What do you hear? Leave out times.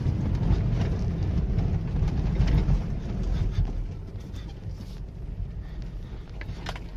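Ford Endeavour's diesel engine pulling hard over a rough dirt track, heard from inside the cabin, with knocks and rattles from the body as it crosses the ruts.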